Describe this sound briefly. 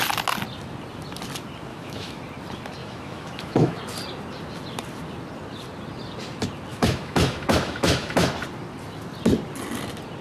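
Hammer driving roofing nails through asphalt shingles: sharp knocks in quick runs of four to six strikes.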